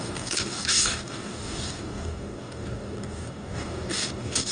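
Paper handling: a card ticket slid out of a paper pocket in a handmade journal, with a few short crisp rustles near the start and again near the end, and little in between.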